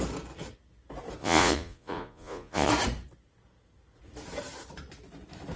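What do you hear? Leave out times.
Large cardboard toy box sliding and scraping against its cardboard shipping carton.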